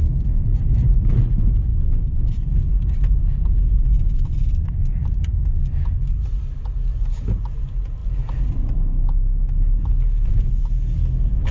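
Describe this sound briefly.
In-cabin sound of a Volkswagen T-Cross 200 TSI (1.0-litre turbo three-cylinder, automatic) being driven on town streets: a steady low rumble of engine and tyre noise, with scattered light clicks and knocks.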